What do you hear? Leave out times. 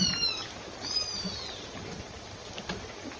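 Scottish fold kitten mewing.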